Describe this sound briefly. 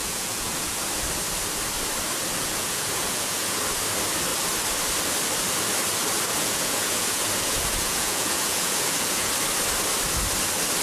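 Steady rush of a waterfall about 30 m high, the Cascata del Pesegh fed by the Valmolina torrent, crashing onto rock and into its pool. A few brief low thumps on the microphone.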